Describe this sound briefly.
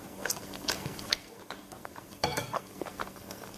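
Close-up eating sounds of two people finishing black-bean sauce noodles: chewing, with steel chopsticks clicking and scraping in ceramic bowls.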